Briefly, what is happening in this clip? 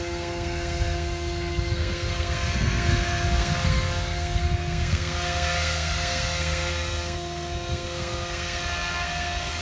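Electric radio-controlled helicopter (Goblin 570 Sport, Xnova brushless motor on 6S) in flight. Its motor and drivetrain give a steady whine, and the rotor-blade noise swells loudly several times as it manoeuvres.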